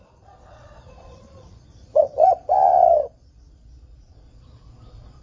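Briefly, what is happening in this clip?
Spotted dove cooing.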